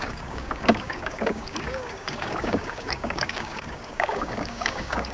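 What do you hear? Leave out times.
Rowing dinghy under oars: irregular knocks and clicks of the oars working in the oarlocks, over water lapping against the hull and low wind on the microphone.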